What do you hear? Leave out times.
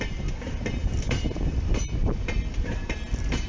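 LHB passenger coaches rolling past, their wheels clacking irregularly over rail joints above a steady low rumble. Short high-pitched squeals come and go.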